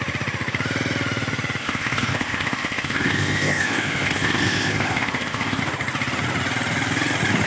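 A vehicle engine running steadily with a fast, even beat, its pitch and level rising and falling a little, around three and four seconds in.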